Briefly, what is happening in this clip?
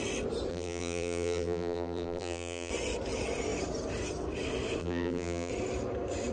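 Radio-controlled rock crawler driving over rough ground.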